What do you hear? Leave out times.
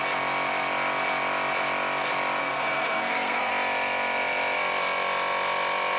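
DeWalt DWP849X variable-speed rotary polisher running a yellow airway cutting wheel loaded with rouge against a metal car wheel, in the first cutting stage: a steady motor whine whose pitch shifts a few times.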